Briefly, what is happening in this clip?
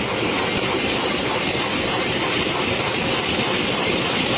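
Plastic bag slicing and cutting machine running, a steady dense mechanical noise with a strong hiss.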